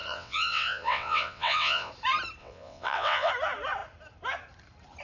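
Street dogs yelping and whining in a run of short high calls. About two and a half seconds in comes a dense second of overlapping, wavering whines, and then the calls thin out.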